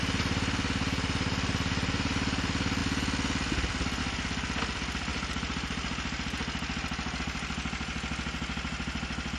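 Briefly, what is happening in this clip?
The small engine of a homemade garden tractor runs steadily under load as the tractor pulls a two-bottom plow through garden soil.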